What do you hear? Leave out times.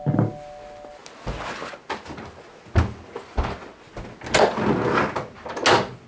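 Doorbell chime.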